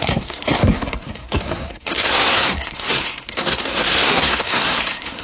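Cardboard shipping box being opened and handled, with brown kraft packing paper rustling and crumpling as a hand digs through it. A few knocks in the first second and a half, then longer stretches of rustling.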